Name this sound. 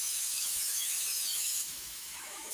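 pressure spray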